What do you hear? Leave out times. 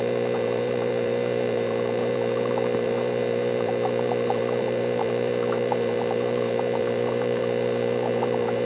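Steady electrical hum made of several fixed pitches, with faint crackling ticks running through it.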